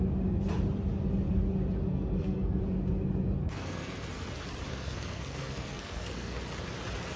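Steady engine hum heard inside a vehicle's cabin with rain on the window; about three and a half seconds in it cuts to the even hiss of heavy rain falling.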